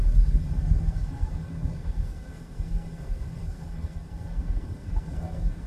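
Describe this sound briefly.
Low, steady engine and road rumble of a car driving, heard from inside the car.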